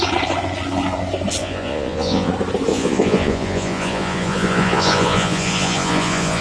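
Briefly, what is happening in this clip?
Helicopter flying past overhead.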